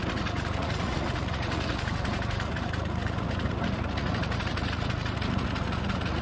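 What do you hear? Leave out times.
Tractor engine running at low, steady revs while pulling a Minneapolis Moline sickle bar mower through pasture grass. The revs are kept down to spare the old mower's worn drive belt.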